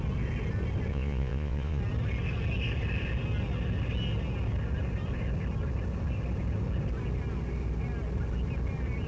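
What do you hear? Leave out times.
Steady low rumble of wind and road noise from riding in the open back of a car moving at freeway speed.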